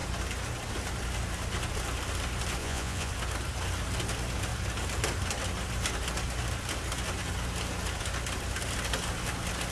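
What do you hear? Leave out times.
Steady rain with a dense patter of drops over a continuous low rumble.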